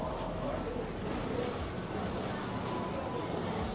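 Busy street ambience: a steady background hum with the faint voices of passers-by.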